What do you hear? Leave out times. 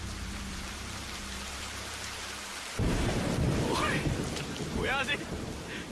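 Heavy rain hissing steadily over a low droning tone.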